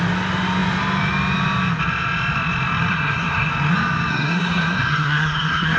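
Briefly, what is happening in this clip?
Monster truck's supercharged V8 engine heard close up from inside the cab.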